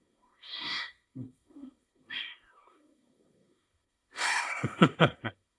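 Cats fighting: drawn-out yowls that slide down in pitch, then a louder, harsher screech about four and a half seconds in.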